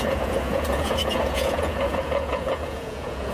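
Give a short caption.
Heavy diesel earthmoving machinery running steadily.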